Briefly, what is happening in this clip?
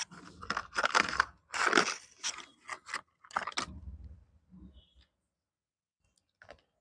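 Slate pencil being bitten and chewed with a dry, gritty crunch close to the microphone, mixed with the cardboard pencil box being handled and scraped. Two stretches of crunching and scraping.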